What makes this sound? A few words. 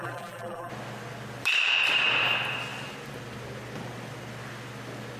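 baseball bat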